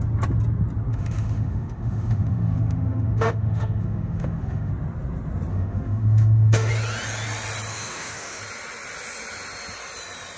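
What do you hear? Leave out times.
Ryobi sliding miter saw.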